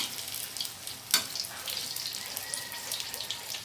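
Turon (banana and jackfruit spring rolls) frying in hot oil in a pan: steady sizzling with fine crackles, and one sharp click about one and a half seconds in.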